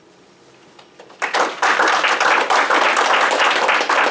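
Audience applauding: dense clapping starts about one and a half seconds in, after a brief quiet.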